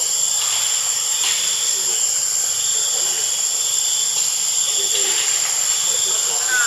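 Insects droning steadily with a continuous high-pitched buzz. A short chirp sounds about six and a half seconds in.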